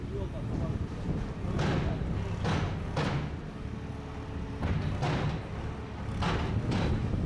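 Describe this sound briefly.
JCB backhoe loader engine running while its arm demolishes a small brick and timber building.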